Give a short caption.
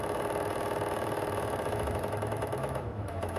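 Homemade electric-fishing inverter buzzing under load while it drives a halogen tube lamp, a dense high buzz in rapid even pulses.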